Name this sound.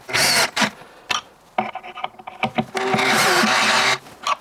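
cordless drill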